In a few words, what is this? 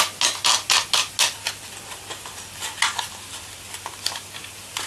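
sheet metal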